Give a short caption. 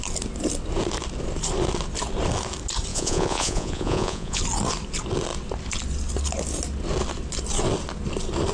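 Close-up crunching and chewing of crushed ice, a dense run of crisp, irregular crackles as mouthfuls are bitten and ground.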